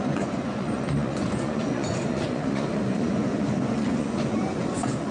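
Miniature railway train running on its track: a steady rumble with a few sharp clicks from the wheels, the loudest near the end.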